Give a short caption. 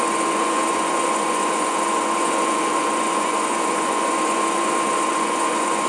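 A steady hiss under a constant mid-pitched hum, unchanging throughout.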